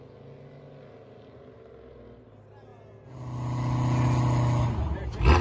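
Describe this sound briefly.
Street drag-race launches.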